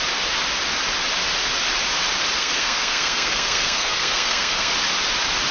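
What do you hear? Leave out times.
Waterfall pouring into its plunge pool: a steady, even rush of water.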